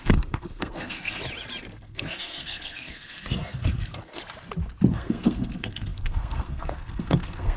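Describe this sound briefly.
A faint steady low hum with a couple of sharp clicks.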